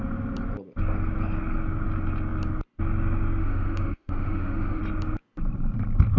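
Small camera drone's electric motors buzzing steadily as it flies, a hum in several tones that steps up in pitch about half a second in. The sound drops out for a split second several times, and near the end turns into a louder, uneven low rumble as the drone comes down in a crash landing.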